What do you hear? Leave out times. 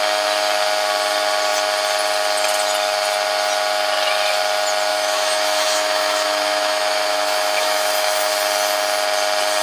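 A steady machine hum made of many fixed tones runs throughout. Now and then come faint clicks and scrapes of small hand tools and metal printhead parts being handled.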